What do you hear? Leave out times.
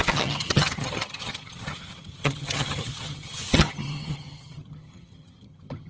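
Plastic bags rustling and crinkling, with several sharp knocks and thumps against a hard plastic cooler as hands dig through it.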